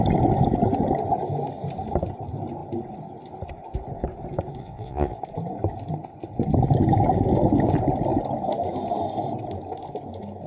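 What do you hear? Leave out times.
A scuba diver breathing through a regulator underwater.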